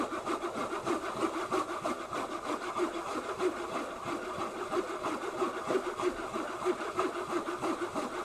Sound effects > Objects / House appliances
TOONSwsh-Blue Snowball Microphone Twirling Swishes, Medium Slow Nicholas Judy TDC
Medium slow twirling swishes.
slow, twirl, Blue-Snowball, medium, Blue-brand, swish